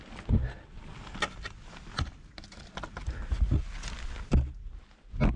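Ice axes and crampons striking water ice during a climb: a handful of sharp, irregular blows about a second apart, the loudest two near the end, with softer scraping between them.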